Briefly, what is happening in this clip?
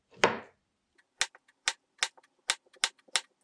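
Kitchen prep sounds.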